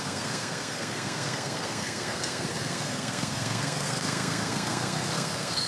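Steady outdoor background noise, a low rumble with hiss, with a short high chirp near the end.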